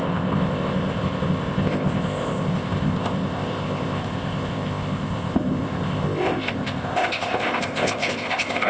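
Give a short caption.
A 2017 John Deere 312GR skid steer loader's 51 hp Yanmar diesel running steadily as the machine drives and turns.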